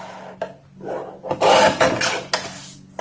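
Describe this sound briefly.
Kraft paper bag being slid into place and cut on a lever-arm guillotine paper trimmer: paper rustling against the trimmer bed.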